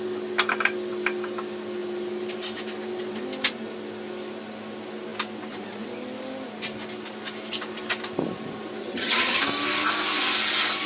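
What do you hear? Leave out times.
Cordless drill running in two bursts.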